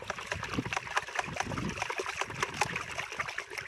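A stick stirring a watery slurry of compost, cow dung and seaweed liquid round a plastic bucket: the liquid swirls in a vortex with many small splashes. This is the vigorous vortex stirring that dynamizes a biodynamic pruning paste.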